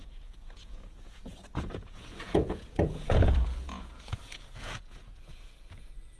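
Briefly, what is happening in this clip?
Someone getting into a car: scattered knocks and rustling.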